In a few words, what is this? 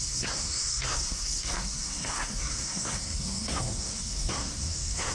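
footsteps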